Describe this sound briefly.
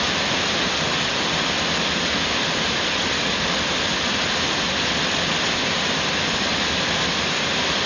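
Heavy rain falling steadily: an even, dense hiss of countless drops.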